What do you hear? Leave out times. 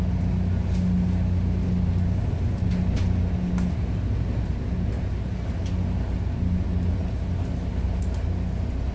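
MARC Penn Line commuter train pulling out, heard from inside a passenger coach: a steady low rumble with a humming tone that wavers. A few faint clicks come through now and then.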